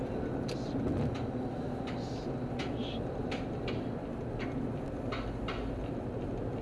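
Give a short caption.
Steady road and engine noise inside a car's cabin at freeway speed, with frequent small clicks and rattles and a few louder thumps.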